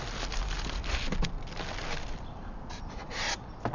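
Unpacking: rustling and crinkling of plastic-wrapped packing bags and parts being handled in a cardboard box with a foam insert, with a louder rustle near the end.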